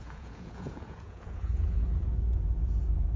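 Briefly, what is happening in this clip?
Car driving slowly on a dirt track, a low rumble with scattered small ticks from the tyres on the ground.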